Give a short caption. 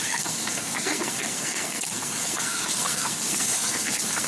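Mallard ducks feeding on the ground: faint short clucking calls a few times, with scattered light clicks.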